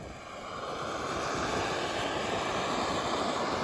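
Handheld gas torch flame burning through woven landscape fabric, a steady rushing noise that builds over the first second and then holds.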